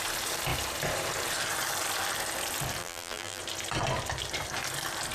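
Chicken kofta curry sizzling in a pan while a spoon gently stirs the meatballs, with a few soft knocks and scrapes of the spoon against the pan, the loudest about three and a half seconds in.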